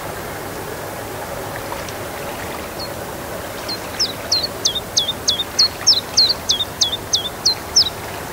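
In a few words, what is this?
lake waves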